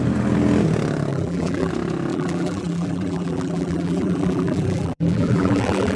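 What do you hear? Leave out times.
Small race-car engines running on a track, cars passing with the engine sound swelling and fading.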